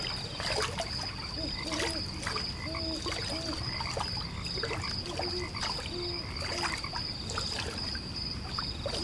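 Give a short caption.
Frogs croaking in short, repeated calls over a steady, high-pitched pulsing trill, with scattered soft clicks and a low, even rush in the background.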